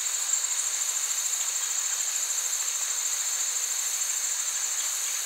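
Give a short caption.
Continuous high-pitched insect chorus, steady and unbroken, with two pitches sounding together.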